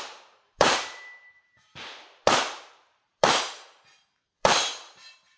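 Pistol shots fired during a practical-shooting stage: six sharp reports at uneven intervals of about a second, each dying away quickly, the third weaker than the rest.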